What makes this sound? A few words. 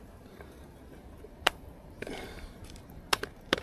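eating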